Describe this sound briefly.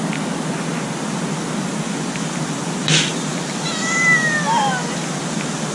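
Cats meowing.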